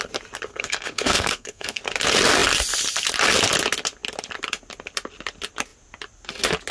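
Crinkly plastic packaging of a squishy toy rustling as it is handled, turned over and squeezed through the bag. There are two louder stretches of crinkling about two and three seconds in, then sparser crackles, and a sharp click right at the end.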